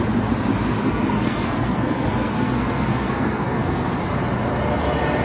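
Road traffic: cars driving past with a steady noise of tyres and engines. Near the end a vehicle's engine note comes in, rising slowly in pitch.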